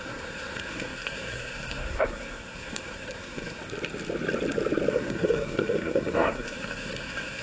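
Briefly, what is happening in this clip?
Muffled underwater ambience heard through a dive camera's housing.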